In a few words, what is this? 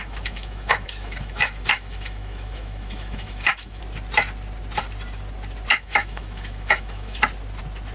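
knife chopping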